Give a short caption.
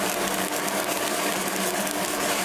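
Stick-welding arc: a coated electrode burning along a horizontal weld on steel plate, a steady crackling sizzle with a hum underneath.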